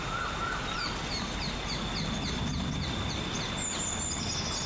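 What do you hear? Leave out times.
Forest ambience.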